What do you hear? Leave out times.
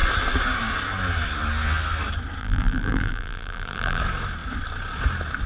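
White pickup truck driving on a rough dirt track, heard from a camera mounted low on its body: a steady low engine and road rumble under a constant hiss.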